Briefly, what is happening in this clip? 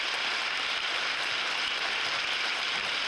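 Audience applauding: many people clapping together in a steady, sustained round.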